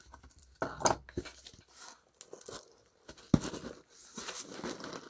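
Cardboard shipping box being cut and torn open: irregular scraping, tearing and crinkling, with a sharp click about three and a half seconds in.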